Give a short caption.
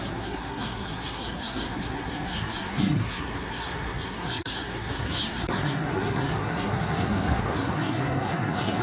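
Small birds chirping over and over in the background.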